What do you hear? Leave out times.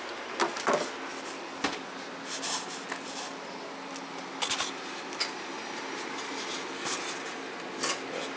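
Scattered clicks and knocks of things being handled at a breakfast counter.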